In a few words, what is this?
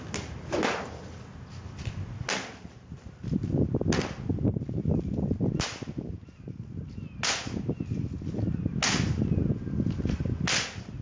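cracks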